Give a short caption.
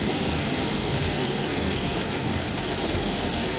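Heavy rain beating on a car's roof and windscreen, heard from inside the moving car, with the engine and tyres running under it. It makes a steady, even noise.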